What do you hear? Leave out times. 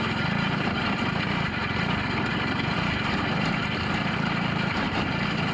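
Box stock micro sprint car engine running steadily at low speed, heard from on board the car, with a steady low drone.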